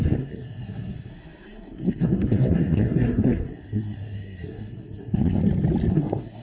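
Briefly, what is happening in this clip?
Scuba regulator breathing underwater.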